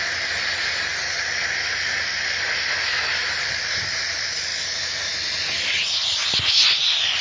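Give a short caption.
Sandblast gun blasting abrasive grit against a rusty metal sign base: a loud, steady hiss of air and grit that does not let up.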